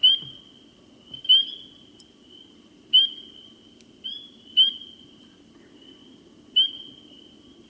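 Northern spring peepers calling: short, high-pitched rising peeps every second or two, over a fainter steady peeping in the background.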